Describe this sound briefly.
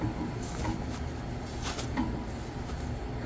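Air-conditioner squirrel-cage blower fan running: a steady low rumble.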